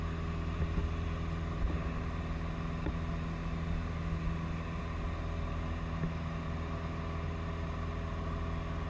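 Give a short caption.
Light aircraft's engine and propeller droning steadily in cruise, heard from inside the cabin.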